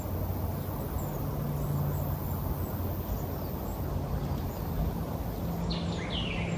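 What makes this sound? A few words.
bird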